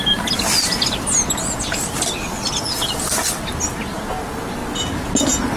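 Small birds chirping here and there over steady outdoor background noise, with one short, sharp click about five and a half seconds in.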